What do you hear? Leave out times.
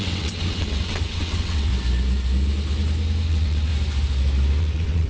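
A few sharp clicks.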